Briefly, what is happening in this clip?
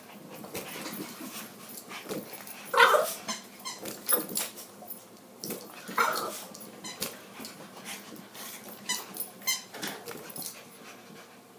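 Yorkshire terriers playing with a balloon: a handful of short, sharp barks.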